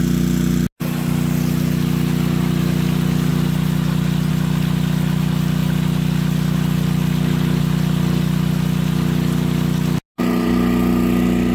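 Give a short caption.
Small gasoline engine of a portable water pump running steadily at a constant speed, under load as it draws water out of a manhole through a suction hose.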